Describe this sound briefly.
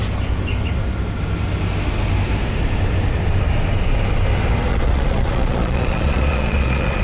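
Steady low rumbling drone.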